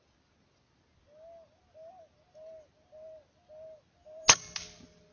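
A single sharp rifle shot about four and a half seconds in, with a second, smaller crack a quarter second later, fired at a perched eared dove through a scope. Before the shot, a run of six short, evenly spaced pitched notes.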